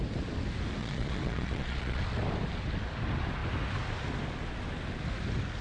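Steady wind buffeting the microphone, mixed with the wash of sea waves on the shore.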